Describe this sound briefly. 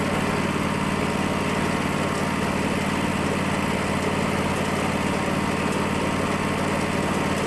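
Wood-Mizer LT40 band sawmill's engine idling steadily.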